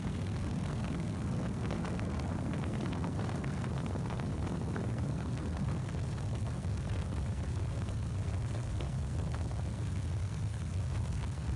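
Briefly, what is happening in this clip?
Helicopter in flight heard from inside its doorless cabin: a loud, steady low rotor and engine drone with rushing air.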